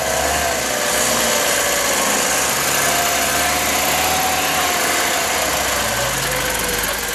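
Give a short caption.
Mercedes-Benz Unimog 421's 2.4-litre four-cylinder diesel engine running under load off-road, its revs rising and falling with the throttle.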